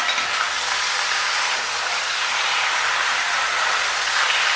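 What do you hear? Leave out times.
Chicken and coconut slices sizzling in coconut oil in a brass uruli, a steady frying hiss, while a spatula stirs them. Three sharp knocks.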